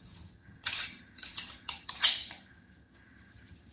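A few sharp metal clicks and clacks from a Girsan Regard MC, a Beretta 92-style pistol, and its magazine being handled together in gloved hands. There is one click about a second in, a cluster around two seconds in with the loudest among them, and small clicks near the end.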